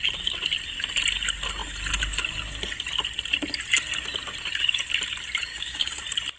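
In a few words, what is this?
fountain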